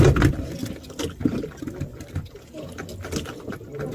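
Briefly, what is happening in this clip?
A handline being hauled in hand over hand on a small fishing boat: irregular knocks and thumps against the boat, with light watery pattering.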